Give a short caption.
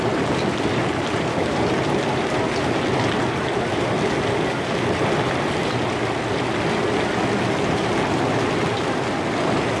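Heavy hail and rain pelting down in a violent storm, a loud, dense, unbroken patter on the terrace and its furniture.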